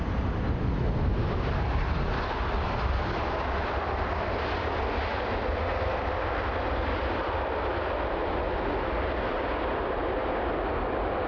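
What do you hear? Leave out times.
Boeing 787 Dreamliner jet engines during a landing: a steady engine drone with a low hum as the airliner comes in and touches down.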